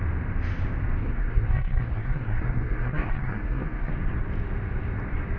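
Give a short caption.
Cabin noise of a coach bus on the move.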